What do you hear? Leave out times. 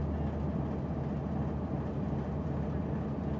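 Baldwin S12 switcher's six-cylinder turbocharged diesel engine running steadily with a low, even hum.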